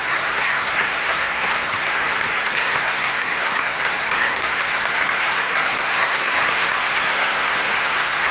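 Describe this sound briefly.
Concert hall audience applauding steadily, a dense, even clapping that keeps going without a break.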